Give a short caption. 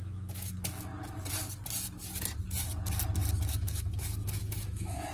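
Bristle brush scratching and dabbing on a fiberglass hull around drilled holes, a dense run of quick scratchy strokes over a low steady rumble.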